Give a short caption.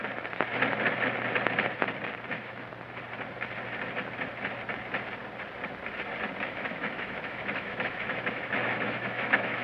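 Teletype machine printing: a fast, continuous clatter of typing strokes that swells and eases in bursts, over a faint steady low hum.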